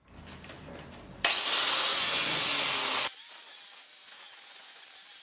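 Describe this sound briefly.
Angle grinder running with its disc grinding on the steel of an old hammer head held in a vise, a steady high-pitched whine and rasp.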